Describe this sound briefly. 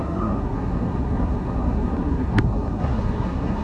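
Steady low outdoor rumble.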